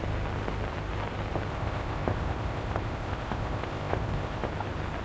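Steady hiss with a low hum underneath and a few faint ticks, the film soundtrack's background noise.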